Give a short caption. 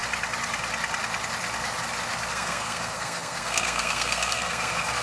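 New Holland 8080 combine harvester and John Deere 4440 tractor running side by side while the combine unloads grain into the tractor's trailer.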